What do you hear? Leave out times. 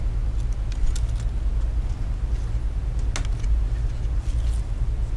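Scattered small clicks and ticks of gloved fingers working the CPU fan's cable connector and plastic parts inside an opened laptop, over a steady low hum.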